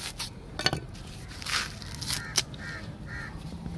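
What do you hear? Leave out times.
A coconut being husked with a billhook.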